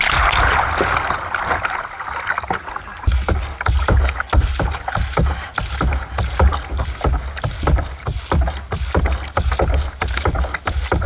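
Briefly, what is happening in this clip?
Kayak coming up from an Eskimo roll.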